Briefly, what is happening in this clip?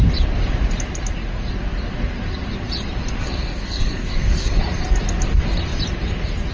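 Small birds chirping now and then from the open fields, many short high calls.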